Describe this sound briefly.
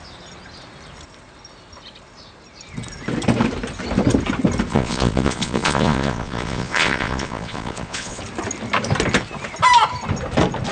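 Sheep hooves clattering on the ramp and floor of a horse trailer as the flock is loaded.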